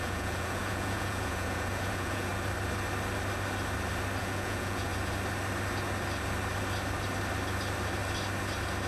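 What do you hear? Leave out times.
Steady diesel drone of the harvest machinery.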